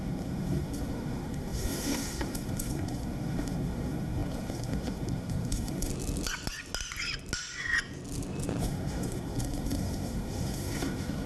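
A metal fork spreading mashed avocado and scraping a ceramic bowl, with scattered light clicks and a cluster of sharper clinks of metal on ceramic about 6.5 to 7.5 seconds in, over a low steady room hum.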